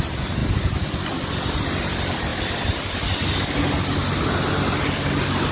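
Self-service car wash high-pressure lance spraying water onto a car body: a steady hiss of the jet with a faint low hum underneath.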